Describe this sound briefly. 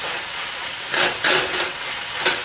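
Ground beef, spinach and mushrooms sizzling in a nonstick frying pan, with a wooden spoon scraping and knocking against the pan as the mix is stirred.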